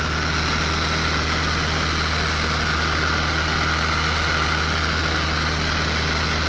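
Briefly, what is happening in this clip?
Light high-wing propeller airplane's engine and propeller droning steadily in cruise, heard from inside the cabin: a constant low hum with higher overtones and no change in pitch or level.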